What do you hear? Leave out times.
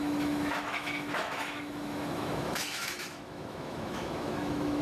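Steel rolling mill running with a steady hum.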